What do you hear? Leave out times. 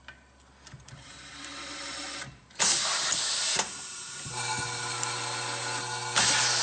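Automatic-feed DC electric screwdriver driving screws into a brake rotor's ABS ring.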